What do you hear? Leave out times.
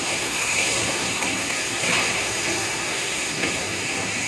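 Diesel construction machinery (an excavator and a truck crane) running steadily, with three sharp knocks.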